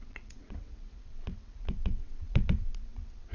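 Light, irregular clicks of a stylus tip tapping a tablet's glass screen as an equation is handwritten. A soft breath near the end.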